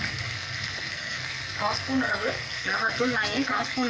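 Onions, tomatoes, chillies and whole spices frying in hot oil in a pot, with a steady sizzle. From about two seconds in, a person's voice talks over the sizzling.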